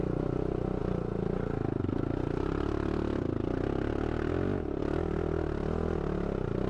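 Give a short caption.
Honda TRX400EX ATV's single-cylinder four-stroke engine, heard from the rider's seat.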